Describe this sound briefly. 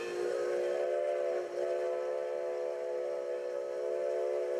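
A Shay geared steam locomotive rolls past close by with its log cars, a dense rush of hiss and running noise with a few knocks.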